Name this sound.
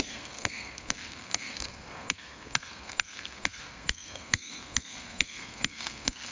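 hammer and chisel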